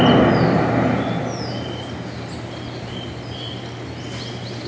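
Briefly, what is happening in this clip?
Sea surf.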